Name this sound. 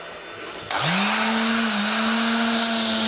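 sander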